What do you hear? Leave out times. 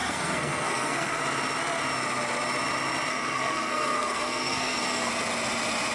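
Cordless drill boring a hole through the wall of a black plastic tub.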